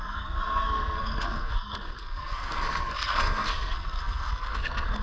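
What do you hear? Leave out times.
Jet ski engine running, its note rising and falling several times with the throttle, over a steady low rumble of wind and water on the microphone.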